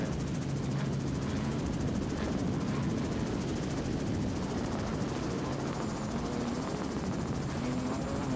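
Helicopter running steadily, heard from on board: a continuous, even rotor and engine drone.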